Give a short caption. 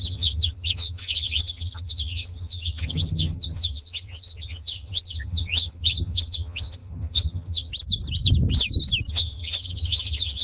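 Dense, continuous chirping and twittering of a flock of many saffron finches calling together, the calls overlapping without pause. A low rumble comes and goes underneath.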